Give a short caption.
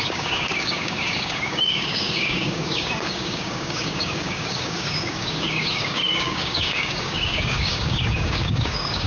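Small birds chirping and singing in many short calls over steady outdoor background noise, with the muffled hoofbeats of a horse loping on soft arena dirt.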